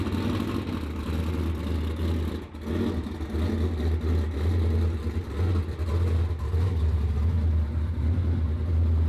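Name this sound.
vehicle engine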